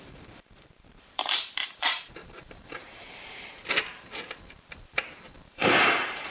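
Small metal scale parts and pliers being handled on a workbench while dismantling: two sharp clicks, a few light ticks, then a louder metallic clack near the end that trails off briefly.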